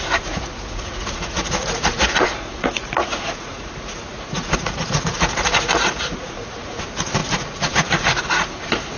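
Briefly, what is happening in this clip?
A large kitchen knife cutting through a pineapple's rind and flesh.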